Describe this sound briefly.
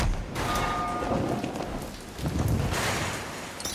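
Hand-to-hand fight sounds.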